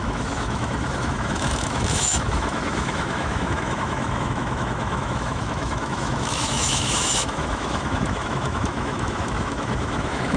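Outboard motor idling steadily, a low rumble under wind and water noise, with two brief hissing bursts about one and a half and six and a half seconds in.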